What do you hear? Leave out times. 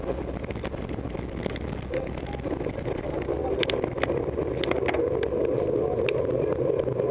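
Steady rush of wind and road noise picked up by a bicycle-mounted camera as the bike rides along.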